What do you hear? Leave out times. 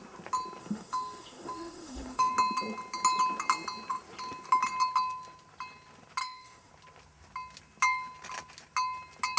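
Small metal livestock bells clinking irregularly on a grazing goat herd.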